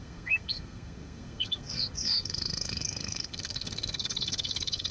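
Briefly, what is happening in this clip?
Domestic canary singing: phrases of rapid trills and rolls with sweeping notes, broken by short pauses between phrases.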